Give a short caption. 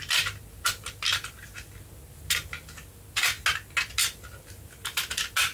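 Irregular small plastic clicks and scrapes from handling a manual fire alarm call point while trying to fit its glass back in.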